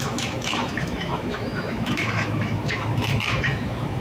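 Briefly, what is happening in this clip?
Fresh Siamese neem (sadao) sprigs being snapped and torn apart by hand: faint scattered crackles and leafy rustles.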